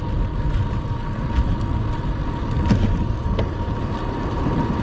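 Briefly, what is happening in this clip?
Bicycle rolling downhill: wind rushing over the camera microphone with a steady low rumble of wind and tyre noise on asphalt.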